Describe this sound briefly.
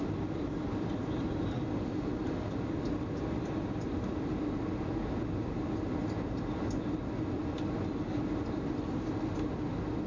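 Airbus A320 cabin noise heard from a window seat over the wing during the landing approach: a loud, steady rumble of the engines and rushing air with a constant hum, unchanging throughout.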